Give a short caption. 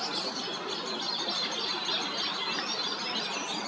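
Several birds chirping and singing over a steady background of outdoor noise.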